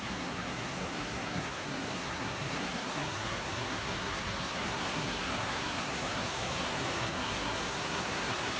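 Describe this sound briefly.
Waterfall and mountain stream rushing over rocks: a steady, even roar of falling and splashing water.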